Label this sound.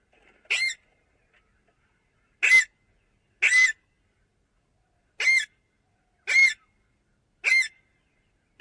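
parakeet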